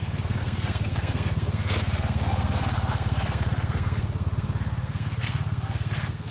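An engine running nearby at a steady low rumble, swelling louder a little over a second in and easing off again, with faint scattered clicks over it.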